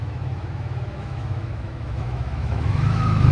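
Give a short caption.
A motor vehicle's engine running.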